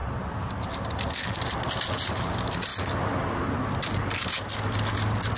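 A crispy, flaky black crust crackling and crumbling as fingers press and pick at it, with a run of sharp crackles starting about a second in. A steady low hum runs underneath.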